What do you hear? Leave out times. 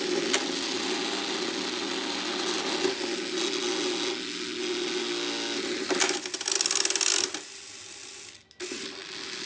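Small electric motors of toy remote-control battle robots (Hexbug BattleBots) whirring steadily as they drive and push each other, with several sharp plastic knocks as they collide.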